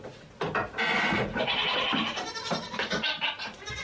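Goats bleating: a run of loud calls starting about half a second in and going on for about three seconds.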